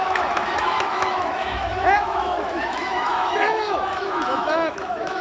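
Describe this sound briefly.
A crowd of spectators and teammates shouting and cheering, many voices yelling over each other at once.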